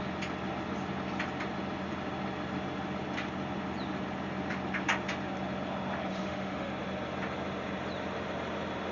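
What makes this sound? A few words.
tow truck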